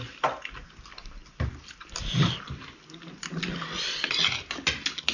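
Spoons and cutlery clinking and scraping against plates and bowls while people eat, an irregular scatter of small sharp clicks.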